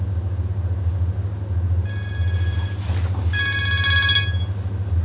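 Mobile phone ringtone signalling an incoming call: short bursts of a bright, warbling multi-tone ring, starting about one and a half seconds in and repeating after a short gap, over a steady low hum.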